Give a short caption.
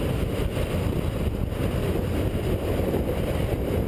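Motorcycle riding at steady highway speed: a constant rush of wind buffeting the microphone over the low engine and road noise.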